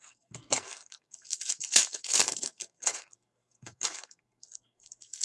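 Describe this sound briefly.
Foil trading-card pack wrappers being torn open and crinkled in hand, one pack after another.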